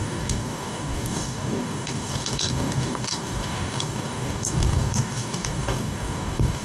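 Small Lego plastic pieces being handled and pressed together by hand: scattered sharp clicks at irregular intervals, the loudest a little under three seconds in and just after five seconds in.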